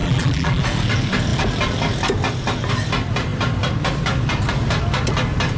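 A butcher's cleaver chopping goat meat on a wooden block: quick, regular chops, several a second, over a steady low hum.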